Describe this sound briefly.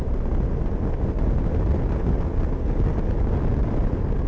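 Wind buffeting the microphone on a BMW R1150GS motorcycle at road speed: a loud, steady low rumble, with the bike's boxer-twin engine and road noise underneath.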